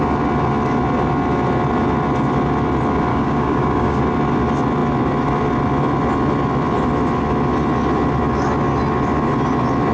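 CFM56 turbofan engines of an Airbus A321 at climb power, heard from a cabin window seat over the wing: a loud, steady rumble with a steady high whine on top, unchanging throughout.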